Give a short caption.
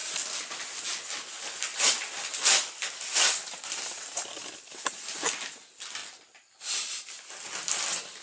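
Gift wrapping paper rustling and crinkling in irregular bursts as a child handles opened presents.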